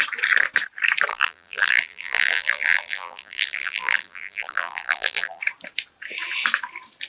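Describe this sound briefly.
Cats eating from plastic bowls close to the microphone.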